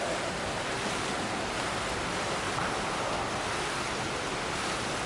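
Steady rushing splash of water churned up by water polo players swimming hard across the pool.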